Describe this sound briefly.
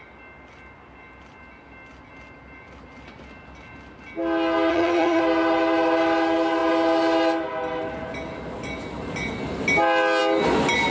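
Air horn of a BNSF GE C44-9W diesel locomotive leading an intermodal freight train.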